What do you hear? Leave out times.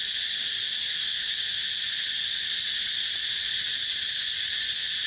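Steady chorus of insects: a continuous, even, high-pitched buzz, with a few faint brief calls and ticks beneath it.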